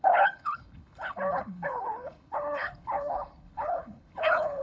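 A pack of rabbit hounds baying in short, repeated cries, about two a second, as they run a rabbit.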